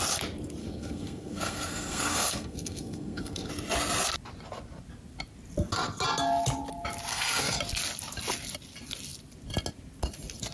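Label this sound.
water tap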